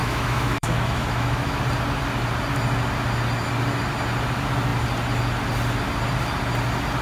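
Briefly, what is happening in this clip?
Steady low mechanical hum over an even background rumble, unchanging throughout.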